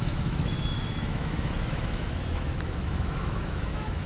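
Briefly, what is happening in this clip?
Mixed city road traffic passing close by: cars, motor scooters and auto-rickshaws with a steady rumble of engines and tyres.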